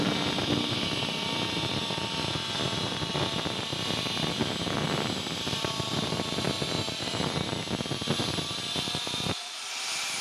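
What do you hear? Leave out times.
Electric angle grinder with a cutting disc running and cutting through PVC pipe, a steady high motor whine with a grinding hiss.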